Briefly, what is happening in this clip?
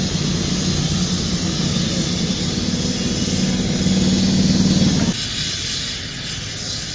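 Gas welding torch flame hissing steadily while it welds aluminium.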